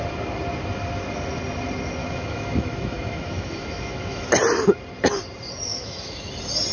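Railway station ambience: the steady hum of double-deck electric TER trains standing at the platforms. Two short sharp noises come about four and a half seconds in, and a faint high squeal is heard near the end.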